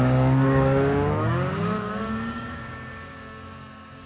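1995 Polaris Indy Storm snowmobile's two-stroke engine revving up as the sled pulls away. Its pitch rises over the first two seconds and then holds while the sound fades with distance.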